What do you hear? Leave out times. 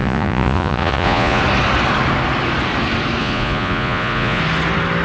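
Claas Jaguar 970 self-propelled forage harvester chopping sorghum.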